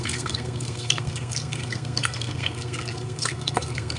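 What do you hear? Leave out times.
A spatula scraping and scooping crumbs in a ceramic-coated pot.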